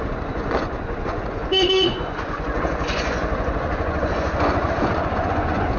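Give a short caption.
Motorcycle running at low speed through a narrow street.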